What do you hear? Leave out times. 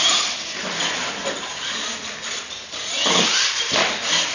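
Radio-controlled monster truck driving hard: its motor and gears whine in repeated surges as the throttle is worked, tyres squealing and scrubbing on the concrete floor, with several sharp knocks as it lands off ramps.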